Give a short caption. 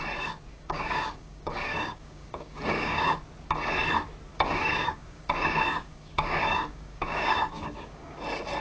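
A small metal piece rubbed by hand on sandpaper laid flat, a gritty scraping.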